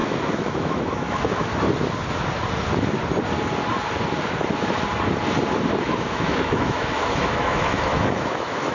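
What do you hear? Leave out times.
Heavy earthmoving machinery running steadily: the diesel engines and running gear of a bulldozer and dump trucks working.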